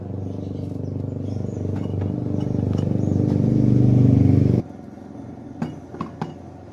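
A vehicle engine running, growing steadily louder for about five seconds and then cutting off abruptly. It is followed by a few light clicks and clinks.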